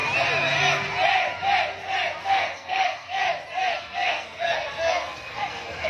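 A group of parade marchers chanting a short shout in unison, about ten times in quick rhythm, over general crowd noise; the chant stops about five seconds in.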